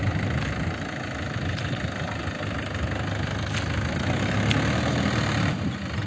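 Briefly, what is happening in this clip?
Mahindra Yuvo 575 tractor's diesel engine running steadily under load as it drives a rotavator through wet mud.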